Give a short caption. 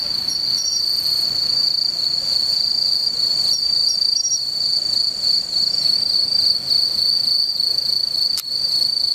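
Japanese bell crickets (suzumushi) singing: a steady, high, ringing trill that pulses finely and carries on without a break.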